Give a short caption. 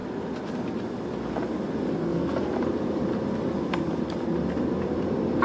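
Engine and road noise inside a car cabin as it pulls away from a stop and gathers speed, slowly growing louder.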